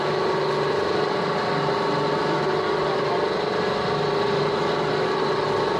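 Ribbon mixer blender running, its ribbon agitator turning through granular powder in a steel trough. The drive gives a steady hum with a high whine over it and no change in speed.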